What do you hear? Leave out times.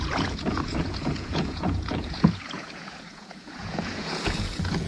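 Sea water splashing and rushing along a kayak's hull as the kayak moves, with a low rumble on the microphone.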